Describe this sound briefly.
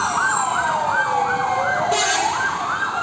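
Several fire truck sirens sounding together, in celebration rather than for an emergency.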